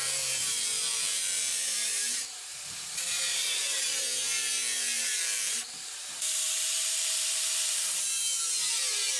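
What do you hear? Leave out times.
Corded angle grinder with a thin cut-off wheel slicing through the sheet steel of a car trunk lid. It runs in several long cuts with a high whine, and the motor winds down with a falling pitch in the pauses between cuts.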